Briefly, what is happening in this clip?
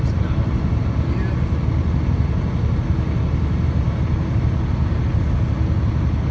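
Steady drone of a semi truck's diesel engine and tyre and road noise heard inside the cab while cruising on the highway, a constant low hum with no changes.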